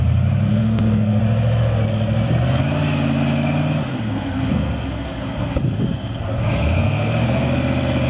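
Engine of a Toyota FJ40 Land Cruiser rock crawler revving under load on a steep rock climb, its pitch rising and falling. The revs drop briefly about five and a half seconds in, then climb again.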